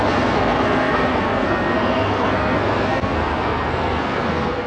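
Steady road traffic noise from vehicles crossing a city interchange: a loud, even rush without distinct events.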